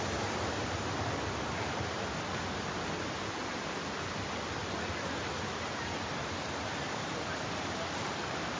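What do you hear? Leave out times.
Mountain creek running high with snowmelt, raging.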